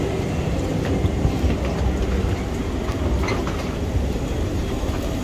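Steady low rumble with scattered clicks and knocks from footsteps and bags as passengers file through an airliner's door onto the jet bridge.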